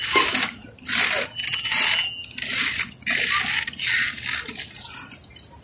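Footsteps on the wooden planks of a rope suspension bridge, a gritty step about every three-quarters of a second, growing fainter near the end.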